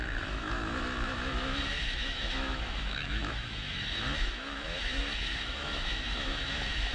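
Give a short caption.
Motocross dirt bike engine ridden hard on the track, the revs rising and falling again and again as the rider accelerates, shifts and backs off, with a steady rushing noise over it.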